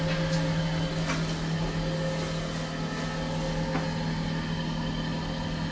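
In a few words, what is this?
electrical hum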